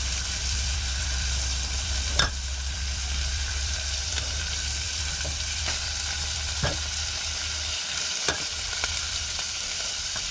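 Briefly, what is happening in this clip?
Meat sizzling and frying in a hot pan, a steady hiss that gets louder in steps, with a few sharp clicks of a utensil against the pan.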